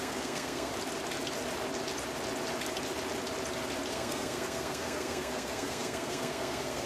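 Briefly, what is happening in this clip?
Heavy rain falling steadily, a dense hiss with many sharp drop ticks.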